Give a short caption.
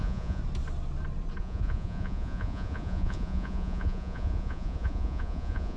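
Semi truck's diesel engine running low and steady as the truck rolls slowly, heard from inside the cab.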